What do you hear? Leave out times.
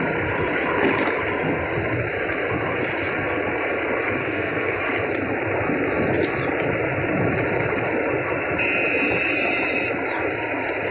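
A vehicle's engine running as it moves steadily along a rough country road, mixed with wind and road noise.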